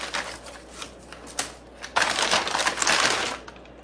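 Paper takeout bag rustling and crinkling as a hand reaches in and pulls out a paper cup. There is a short spell of rustling at the start and a longer one from about two seconds in.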